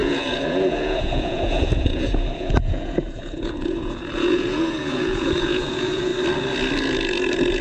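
Motocross dirt bike engine, heard on board, revving up and down as the rider works the throttle and gears through the ruts. A sharp knock about two and a half seconds in.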